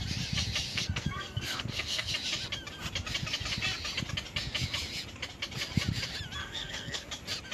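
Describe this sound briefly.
Egret chicks begging at the nest.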